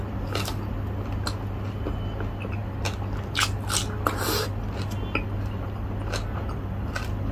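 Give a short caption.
Chewing and crunching of crispy deep-fried pork belly skin (lechon kawali), with scattered crackly crunches throughout.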